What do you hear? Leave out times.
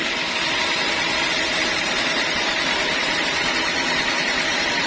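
Homemade band sawmill running steadily, its band blade cutting lengthwise through a teak log with an even, unchanging mechanical noise.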